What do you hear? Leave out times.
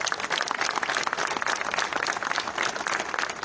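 Audience applauding.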